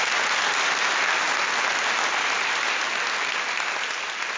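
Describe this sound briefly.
Crowd applause.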